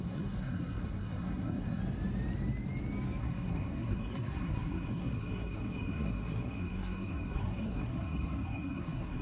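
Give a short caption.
Airbus A320-200's CFM56-5B turbofan engines spooling up to take-off thrust, heard from the cabin beside the engine.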